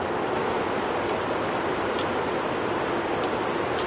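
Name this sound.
knife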